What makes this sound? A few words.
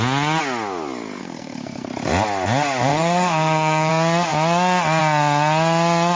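chainsaw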